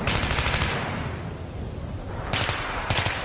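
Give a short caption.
Sustained gunfire: machine-gun bursts and rapid shots packed closely together.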